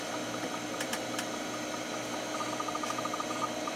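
A small hard drive running during a low-level format and disk speed test: a faint steady hum with a few sharp clicks of the heads seeking in the first second and a half, then a short run of rapid ticks past the middle.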